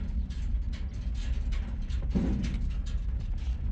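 Pickup truck driving, heard from inside the cab: a steady low engine and road rumble with frequent short rattles and knocks from the cab.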